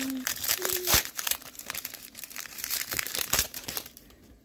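Plastic wrapper of a 2018 Topps Gallery baseball card pack crinkling and tearing as it is opened by hand, a quick run of rustles that fades out about four seconds in.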